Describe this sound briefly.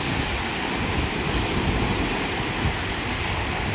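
Small surf breaking and washing up onto a sandy beach in a steady wash, with gusts of wind rumbling on the microphone.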